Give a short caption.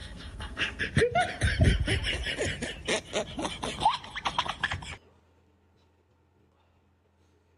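Noodles being slurped loudly and rapidly.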